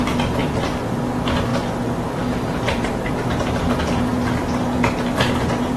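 Computer keyboard typing: irregular keystrokes, a few in quick runs, over a steady low electrical hum.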